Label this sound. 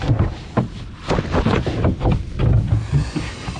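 kayak hull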